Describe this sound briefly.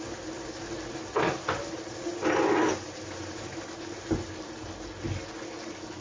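Tomato sauce simmering in a clay tajine while a spoon stirs in chopped herbs, with soft bubbling and small clicks and scrapes of the spoon against the clay.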